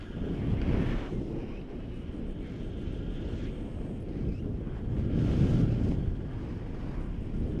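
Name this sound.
wind noise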